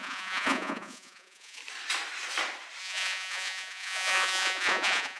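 Green plastic bag liner rustling and crinkling as it is pushed down and smoothed into a bucket. Near the end, paper packaging crinkles as an absorbent pad is pulled out.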